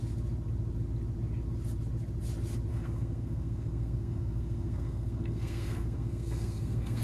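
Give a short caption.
Steady low electrical hum, with a few faint rustles and light knocks scattered through it.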